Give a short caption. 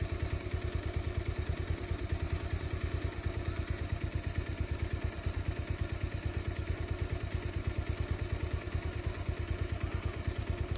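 An engine running steadily at one constant speed with a fast, even throb that does not change.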